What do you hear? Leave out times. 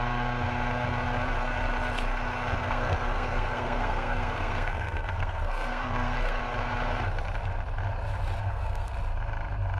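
Kawasaki SXR stand-up jet ski engine running at high revs under hard riding, its pitch dropping and climbing back a couple of times as the throttle is eased and reopened through turns, with water spray hissing over the hull.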